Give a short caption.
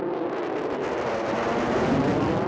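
Lockheed Martin F-22 Raptor's twin Pratt & Whitney F119 turbofans in afterburner, a loud jet roar passing overhead.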